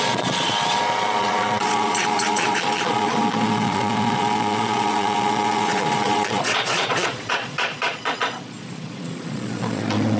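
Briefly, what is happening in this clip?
Cordless drill driving screws into pallet wood.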